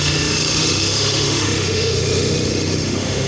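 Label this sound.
engine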